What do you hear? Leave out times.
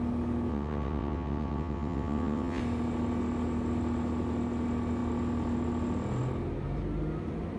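Inside a Class 197 diesel multiple unit under way: the underfloor diesel engine and running gear sound continuously.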